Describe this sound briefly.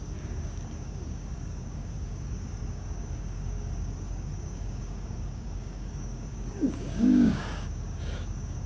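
Night insects trilling in one continuous high-pitched drone.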